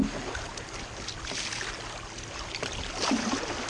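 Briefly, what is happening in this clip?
River water rushing and splashing against a kayak's hull as it drifts through choppy, fast-moving water, with irregular slaps of water against the boat.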